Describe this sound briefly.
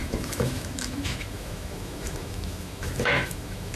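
Kitchen knife stabbing holes into a raw lamb leg in a glass baking dish.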